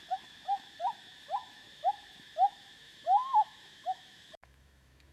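An animal giving a run of short pitched calls, each rising quickly and falling back, about two a second, over a steady high hiss. Everything cuts off abruptly near the end, leaving only a faint low hum.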